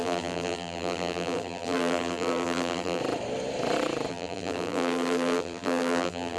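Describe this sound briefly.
Dirt bike engine running close by, revving up and down at trail pace, with frequent knocks and clatter as the bike jolts over the rough trail.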